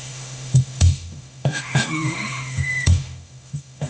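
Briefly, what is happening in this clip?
Kitchen knife chopping garlic on a wooden cutting board.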